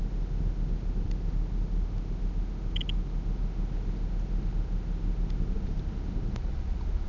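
Steady low road and tyre rumble heard inside the cabin of a Tesla electric car moving slowly in heavy traffic.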